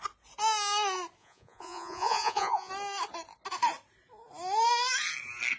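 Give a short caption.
Baby laughing.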